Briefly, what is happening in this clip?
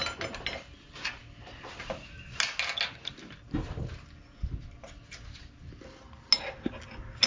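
Metal bolts, nuts and mounting brackets clinking and knocking together as they are handled and fitted onto a boat trailer frame.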